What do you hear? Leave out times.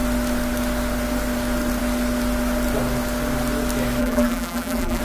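A steady hum of two constant tones over an even hiss.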